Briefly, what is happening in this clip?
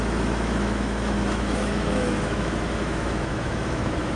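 Komatsu WB140 backhoe loader's diesel engine running steadily, its pitch shifting up and down a few times, with a few short knocks.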